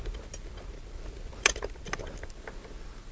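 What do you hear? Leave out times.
Scattered light metallic clicks and taps as a brake caliper bolt and its spacer are handled and threaded in by hand.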